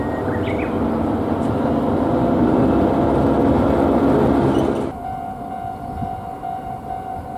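Chichibu Railway electric train approaching on the rails, its running noise growing louder, with a brief rising squeal about half a second in. The noise cuts off suddenly about four and a half seconds in, and a railway level-crossing warning signal then sounds as a steady, slightly pulsing tone.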